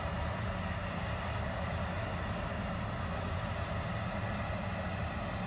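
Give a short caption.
The Boeing 929 Jetfoil's twin Allison 501-KF gas turbines running steadily: a loud, unchanging rumble with a thin, high whine over it.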